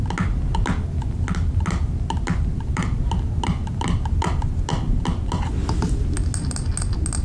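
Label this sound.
bottle tapping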